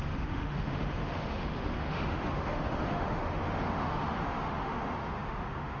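Steady outdoor road-traffic noise, an even rush with a low engine hum beneath it, swelling slightly about halfway through as a vehicle passes.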